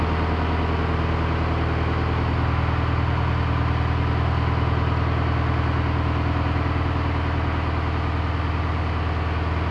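Turbocharged Detroit Diesel 4-53T, a four-cylinder two-stroke diesel run with added propane, idling steadily while the pickup rolls slowly away, a little fainter near the end.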